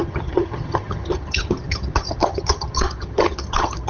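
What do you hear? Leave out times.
Close-miked crunching and chewing as a large raw marinated prawn is bitten into, shell and all, with many small sharp cracks coming irregularly.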